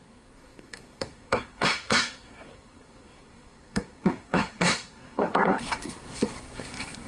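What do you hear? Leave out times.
Claw hammer driving a nail into a cedar fence-picket board.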